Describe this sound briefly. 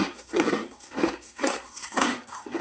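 Hard ice being bitten and chewed close to the microphone: a sharp bite.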